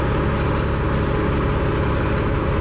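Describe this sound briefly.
Mack MP7 diesel engine idling steadily, heard from inside the truck's cab.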